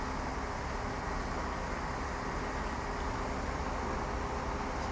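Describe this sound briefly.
Steady rumble of running engines and traffic, with a faint low hum underneath.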